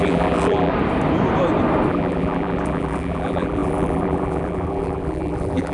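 Indistinct talking under a steady low rumble of background noise, with laughter breaking out at the very end.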